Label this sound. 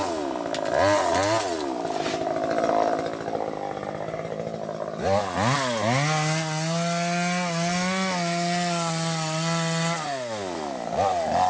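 chainsaw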